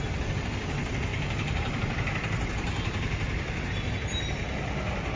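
Steady city street traffic noise: a low rumble of passing vehicle engines.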